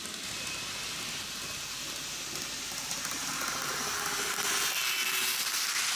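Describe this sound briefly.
N gauge model electric trains running on plastic track.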